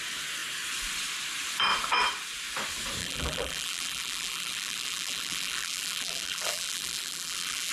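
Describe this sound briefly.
Water bubbling with a steady hiss in a stainless frying pan on a gas stove, coming back up to the boil after squid pieces are added.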